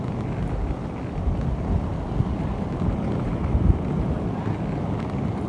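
Low rumble of wind buffeting a phone microphone while roller skating along a paved path, mixed with the rolling of the skate wheels, with a couple of louder gusts or bumps in the middle.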